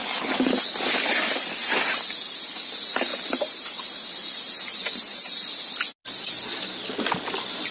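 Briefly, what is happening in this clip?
Insects chirring steadily in a high pulsing drone over an open hiss, with a few short scuffing noises close by.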